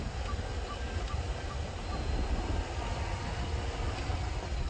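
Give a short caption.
Wind buffeting the microphone outdoors, a steady fluctuating rumble.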